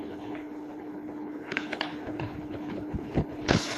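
Pages of a paper book being turned and handled: scattered light paper rustles and taps, with a louder rustle near the end, over a steady low hum.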